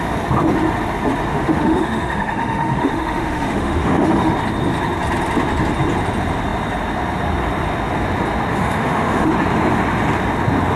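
Diesel locomotive running steadily close by, with a few short knocks or clanks, the loudest about four seconds in.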